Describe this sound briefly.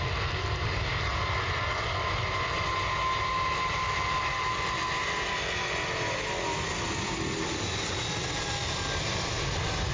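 Twin jet engines of a Boeing 777 airliner at takeoff thrust during its roll on a wet runway.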